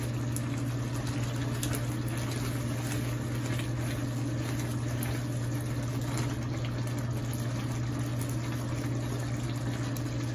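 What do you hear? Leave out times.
Chicken roast gravy simmering in a sauté pan, a steady bubbling hiss with many faint ticks, over a steady low hum.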